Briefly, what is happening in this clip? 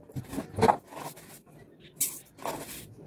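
Kitchen containers and utensils being handled and shifted about by hand: a series of irregular scrapes and knocks.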